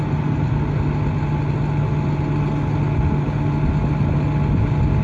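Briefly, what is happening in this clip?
The International 4300's MaxxForce DT diesel runs at a steady idle while the Altec aerial boom is lowered to its stowed position.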